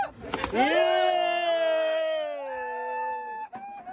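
A long, drawn-out wordless yell, held for about three seconds with its pitch sliding slowly down and a second voice joining near the end, from excited pier anglers whooping as a hooked shark is brought up. A few sharp knocks come just before it.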